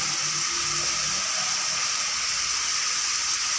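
Chicken handi cooking in a wok, sizzling with a steady, even hiss.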